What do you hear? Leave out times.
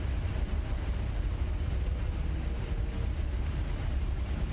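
Steady low rumble of vehicle noise, continuous and unbroken.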